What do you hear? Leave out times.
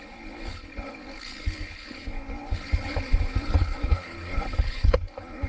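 Small-bore two-stroke dirt bike ridden hard, the engine revving up and falling back again and again, with thuds and knocks from the rough trail.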